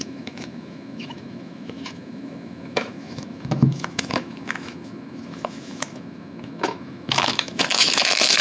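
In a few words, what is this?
card pack wrapper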